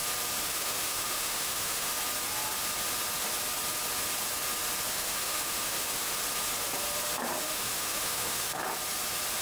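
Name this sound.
hiss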